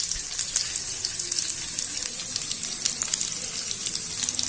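Crushed garlic cloves and cumin seeds frying in hot oil in a pan: a steady sizzle with many small crackles and pops.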